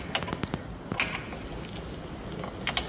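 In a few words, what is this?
car parts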